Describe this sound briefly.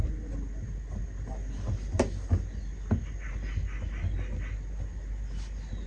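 Pizza dough being pressed and spread out by hand: soft pats and taps with a few sharper knocks, over a low steady hum.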